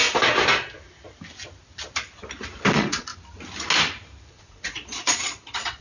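A tool drawer sliding, then scattered knocks and metal clinks as wrenches and a socket are picked out, the sharpest clack about three and a half seconds in.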